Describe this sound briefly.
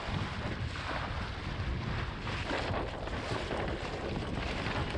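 Wind blowing on the microphone over waves splashing against the bow of a Sunfish sailboat's hull as it sails through choppy water.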